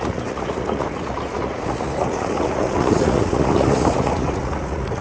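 Wind buffeting the microphone from inside a slowly moving car: a steady low rushing rumble.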